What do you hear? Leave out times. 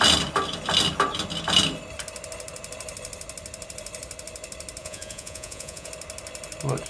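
Coleman Northstar dual-fuel lantern being worked by hand at its base while it is being lit.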